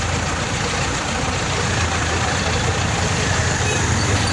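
Diesel engine of an ACE pick-and-carry mobile crane idling steadily.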